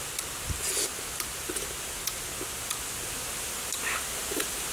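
Mouth sounds of someone chewing honeycomb: sharp, irregular wet clicks and smacks, about a dozen, over a steady background hiss.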